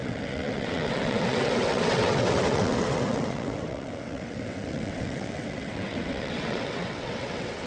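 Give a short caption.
Small sea waves breaking and washing up a sand beach.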